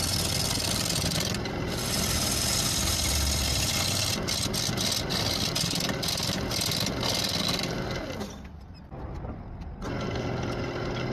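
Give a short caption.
A turning tool cutting into a spinning walnut crotch bowl blank on a wood lathe makes a steady hissing scrape as shavings come off, over the low hum of the lathe.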